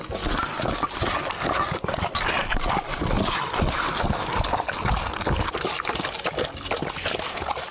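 A dog eating from its bowl right at the microphone: a dense run of wet chewing, lapping and slurping, with the dog's muzzle and fur brushing against the phone.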